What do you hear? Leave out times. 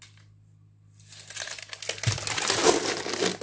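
Baking paper rustling and crinkling in a few short rustles.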